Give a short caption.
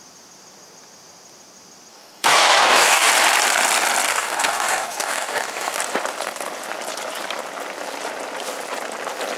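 A single shot from a Magnum Research Baby Desert Eagle 9mm pistol, sudden and loud.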